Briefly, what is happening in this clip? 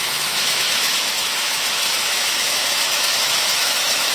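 HO scale model trains running on the track: a steady whirring of the locomotive motors and the rolling hiss of the wheels on the rails, slowly growing a little louder as the trains pass close.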